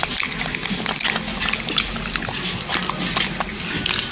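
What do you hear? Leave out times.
Pet monkeys handling and eating longan fruit: scattered sharp clicks of shells being cracked and peeled, with chewing and a few short low animal sounds.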